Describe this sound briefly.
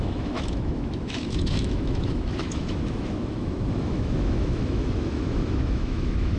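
Steady wind and surf rumble on the microphone.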